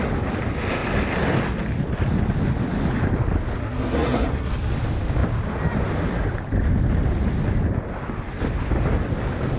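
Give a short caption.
Loud wind buffeting the microphone while skiing downhill at speed, with skis hissing and scraping over the snow in recurring bursts through the turns.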